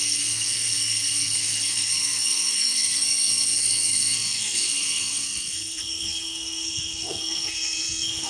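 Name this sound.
cicadas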